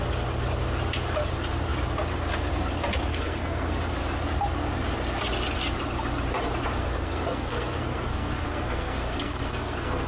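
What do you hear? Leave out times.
Aquarium water bubbling and splashing over a steady low hum, with scattered short splashes and knocks as a fish net is dipped into the tanks and glass lids are handled.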